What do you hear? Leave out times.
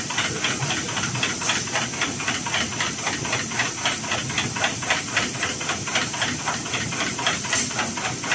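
CNC knife pleating machine running.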